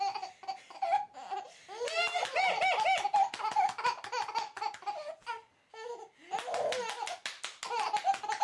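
A baby laughing in bursts while clapping his hands, with many sharp claps in quick succession, most densely near the end.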